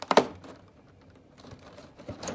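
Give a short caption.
Hands prying open a numbered door of a cardboard advent calendar: scattered scratches and clicks of card.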